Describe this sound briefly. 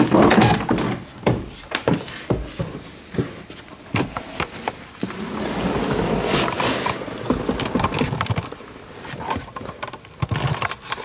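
Getting into a car and handling things in the cabin.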